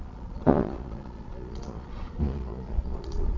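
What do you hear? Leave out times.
Computer keyboard keys and mouse buttons clicking now and then.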